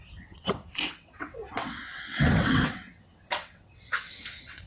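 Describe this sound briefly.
Handling noise of a camera being taken off its tripod and carried by hand.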